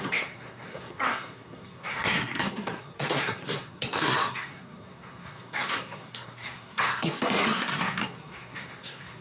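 Kitchen clatter: plastic bowls knocked together and set down on a counter, with cupboard-type knocks, in several short bursts.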